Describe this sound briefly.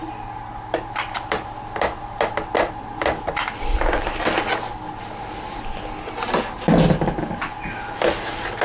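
Scattered small clicks and taps of hands handling the plastic and foam parts and wiring of a foam RC model plane.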